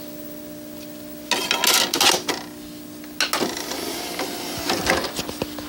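A plastic disc handled and set into a DVD player's open tray: a burst of clicks and rattles about one and a half seconds in, one sharp click near the middle, then softer scraping and small clicks. A steady low hum runs underneath.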